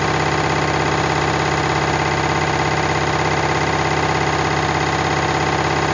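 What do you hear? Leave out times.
Candy front-loading washing machine running steadily on its drain-and-spin cycle: a constant motor hum with a steady whine above it, holding the same speed and level throughout.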